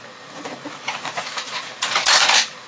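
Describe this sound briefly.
Thin wooden slats clattering and clicking against one another and a chipboard worktop as they are handled and stacked, in many short, irregular knocks.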